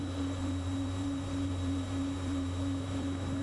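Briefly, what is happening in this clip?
The twin electric motors and propellers of a Multiplex TwinStar RC plane, heard through its onboard camera, running at a steady pitch under a heavy rumble of wind and airframe vibration.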